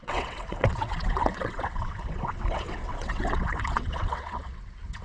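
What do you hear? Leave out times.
Kayak paddling on calm water.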